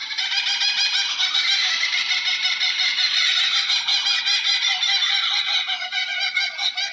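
Laughing kookaburras calling in chorus: a dense, unbroken mass of overlapping cackling laughs, after two short clicks right at the start.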